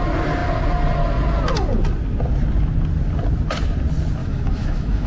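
Mankeel W7 electric sea scooter's twin thruster motors spinning in air with a steady whine that falls away about one and a half seconds in as they stop. A couple of sharp clicks follow as the plastic scooter is handled.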